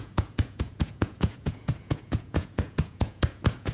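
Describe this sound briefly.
Hands massaging a leg and foot.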